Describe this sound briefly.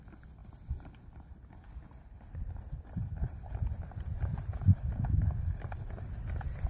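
Hoofbeats of a young thoroughbred gelding ridden at the canter over grass: dull, irregular thuds, louder at times as the horse passes nearer, over a low rumble of wind on the microphone.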